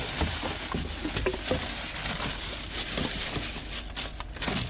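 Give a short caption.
Gloved hands rummaging through rubbish in a plastic wheelie bin: plastic bottles, drink cans, plastic bags and paper crinkling, rustling and knocking together in a continuous crackle.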